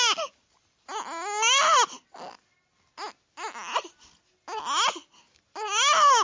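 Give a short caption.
Baby crying hard.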